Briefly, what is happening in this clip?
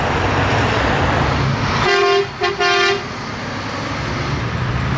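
Highway traffic passing, with a steady rush of tyres and engines.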